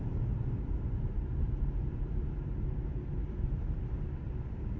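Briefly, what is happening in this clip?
Steady road and engine noise heard from inside a moving car's cabin.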